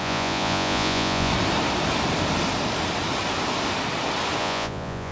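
Sea surf breaking and washing against the shore: a steady rushing of waves. About four and a half seconds in it cuts off abruptly to quieter water with a low steady hum.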